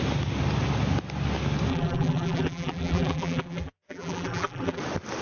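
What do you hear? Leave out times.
Vehicle engines idling steadily in stopped traffic under heavy rain, the rain's hiss spread over the low engine hum.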